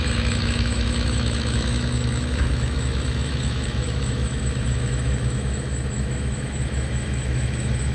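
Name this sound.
bulldozer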